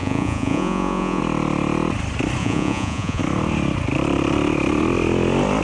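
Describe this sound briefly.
Yamaha YZ250F dirt bike's four-stroke single-cylinder engine being ridden hard, its pitch repeatedly rising and falling as the throttle is opened and closed and gears change.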